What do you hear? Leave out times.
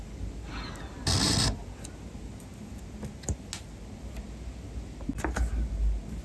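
Graf von Faber-Castell Classic fountain pen nib scratching across paper as it writes cursive, in short bursts of strokes separated by pauses.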